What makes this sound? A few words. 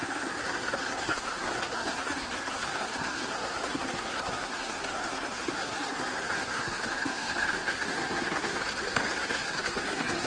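water pump outlet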